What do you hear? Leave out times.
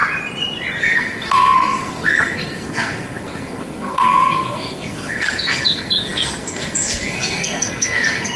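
Birds singing: a mix of chirps and trills.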